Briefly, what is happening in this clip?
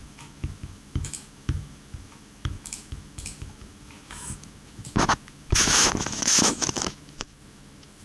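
Handling noise: faint scattered clicks.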